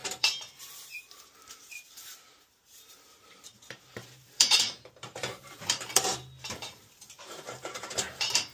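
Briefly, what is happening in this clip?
Irregular metallic clinks, knocks and scrapes as the tubular steel burners of a gas-fired steam boiler are handled and set in place, along with tools being picked up and put down.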